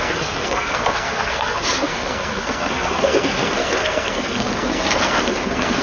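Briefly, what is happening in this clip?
Small sea waves washing and lapping against shoreline rocks in a steady wash.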